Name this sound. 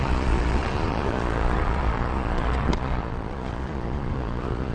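traffic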